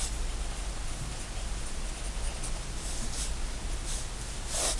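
Pencil scratching on paper while words are written by hand, in short strokes with pauses between and a few louder strokes near the end.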